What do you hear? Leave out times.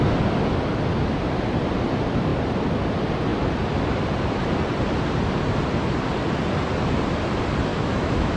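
Waterfall, a steady dense rush of falling water.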